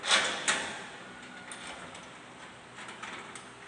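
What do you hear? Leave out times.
Small metal clicks and clatter of bolts, nuts and the side-rail bracket being fitted to a steel hospital bed frame.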